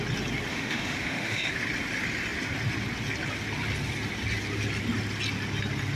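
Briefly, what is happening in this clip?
Street traffic.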